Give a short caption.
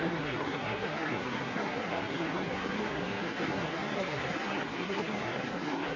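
Long rake of bogie engineers' wagons rolling past behind a diesel locomotive, a steady rumble with the wheels ticking over the rail joints.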